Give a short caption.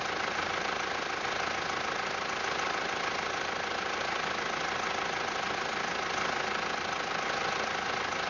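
Mitsubishi Pajero's 3.2-litre four-cylinder turbodiesel idling steadily.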